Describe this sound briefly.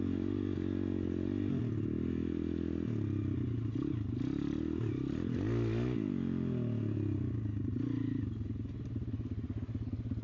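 Pit bike with a 140cc YX single-cylinder four-stroke engine, ridden off-road, its engine revving up and down again and again as the throttle opens and closes.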